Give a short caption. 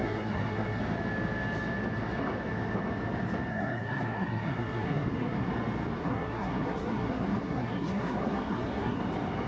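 Running noise of an E233-3000 series electric train heard from inside the passenger cabin at speed: a steady rumble of wheels on rail, with a few faint tones drifting in pitch.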